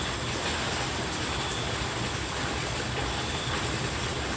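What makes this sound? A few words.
ambient noise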